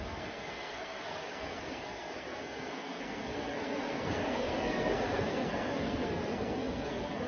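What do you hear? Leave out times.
A train running past on the tracks: a long, steady rush of wheel-on-rail noise.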